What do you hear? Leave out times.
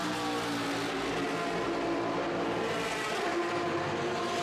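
NASCAR Next Gen Chevrolet Camaro ZL1's V8 race engine at full, steady volume, its note rising and falling as it drives through the corner.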